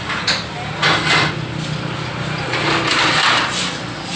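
Rubber air-filter hose of a Honda CD 70 motorcycle being handled and worked by hand, rubbing and scraping in a few short bursts. The loudest comes about three and a half seconds in.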